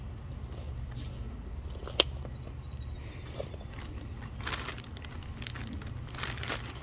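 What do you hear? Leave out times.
Thin plastic bag crinkling and rustling in short bursts as it is opened and a clump of dahlia tubers is pulled out.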